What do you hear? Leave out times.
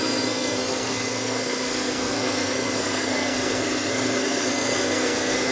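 3 HP mini rice mill running steadily while milling rice, its electric motor giving a constant hum over the even hiss and rattle of grain passing through the huller and out of the chute.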